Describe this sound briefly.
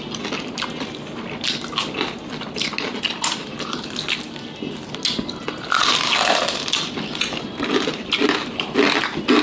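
Crispy fried pork knuckle (chicharon) being bitten and chewed, a steady run of small crunches and crackles of the crisp skin.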